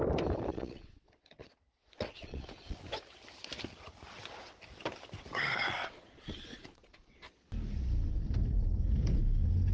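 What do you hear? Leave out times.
Scattered clicks and knocks while a fuel pump nozzle is handled.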